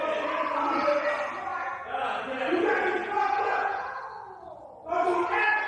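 A person yelling with long drawn-out cries and no clear words. The voice fades about four seconds in and comes back loud near the end.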